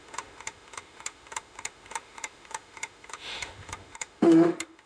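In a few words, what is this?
clock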